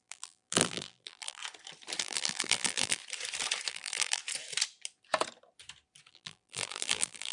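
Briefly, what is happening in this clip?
Clear plastic bag crinkling and rustling as it is handled, in bursts separated by short pauses.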